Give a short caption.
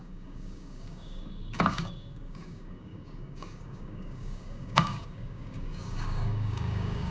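A kitchen knife knocking on a wooden cutting board while vegetables are sliced.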